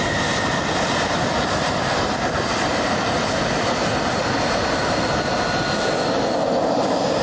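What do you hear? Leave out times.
F-35B Lightning II's F135 turbofan jet engine running on the ground as the fighter taxis: a steady, loud rush of jet noise with high whining tones that shift in pitch.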